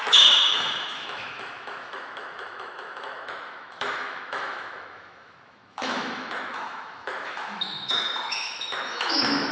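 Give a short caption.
Table tennis rallies: the plastic ball clicking off rubber paddles and bouncing on the table in quick alternating strokes.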